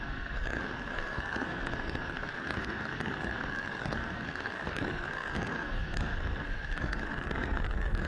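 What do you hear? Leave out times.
Fireworks display going off: an irregular string of sharp bangs and crackles from bursting shells, over a steady high-pitched drone.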